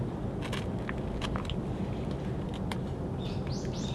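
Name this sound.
ferro rod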